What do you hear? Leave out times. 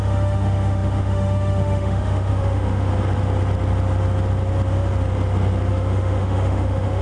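1958 Cessna 172's Continental O-300 six-cylinder engine and propeller droning steadily, heard inside the cabin on landing approach, with much of the propeller noise filtered out.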